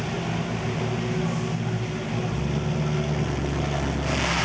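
Maserati GranTurismo MC Trofeo race cars' V8 engines running on track, a steady engine note throughout. Just after four seconds a louder rushing hiss comes in over it.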